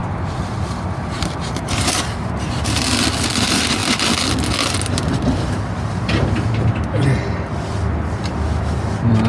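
Handling noise: a few sharp clicks and knocks, with a scraping rustle about three seconds in, over a steady low hum.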